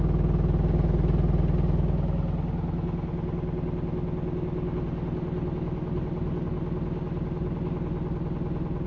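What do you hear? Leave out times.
LG F4V310SNEH direct-drive front-loading washing machine running mid-cycle.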